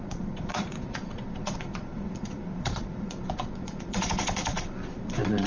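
Computer keyboard being typed on: scattered single keystrokes, then a quick run of keystrokes about three and a half seconds in.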